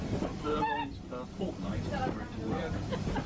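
Indistinct voices with honk-like pitched calls over the steady low rumble of a moving train carriage.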